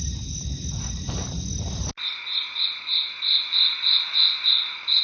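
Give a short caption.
Night chorus of crickets, a steady high trill.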